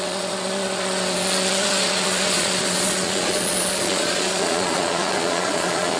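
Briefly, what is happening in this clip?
A cleaning machine's motor running steadily with a constant hum under a loud, even hiss.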